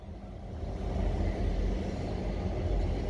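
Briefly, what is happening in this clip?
Aurizon diesel freight locomotives hauling empty coal wagons.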